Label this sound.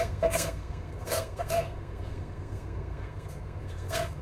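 knife chopping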